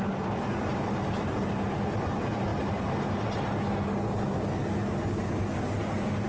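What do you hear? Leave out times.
Vintage Porto heritage tram running along street track, heard from its front platform: a steady hum over the rumble of the wheels on the rails.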